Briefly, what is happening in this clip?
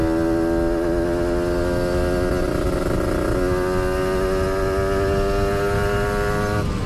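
Kawasaki Ninja RR sport bike's engine heard from the rider's seat on the move, its note climbing slowly in pitch between several brief breaks, as the throttle is worked through the gears. There is a steady rush of wind and road noise underneath.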